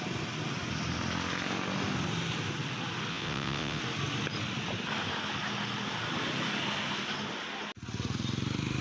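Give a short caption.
Electric cotton candy machine's spinning head running with a steady whirring hum.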